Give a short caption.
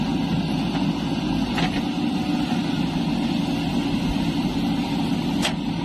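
JCB 3DX backhoe loader's diesel engine running steadily under load as the backhoe digs soil.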